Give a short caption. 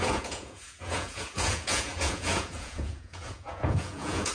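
Unpacking and handling flat-pack bed-frame parts and their cardboard box: irregular knocks of panels and wood.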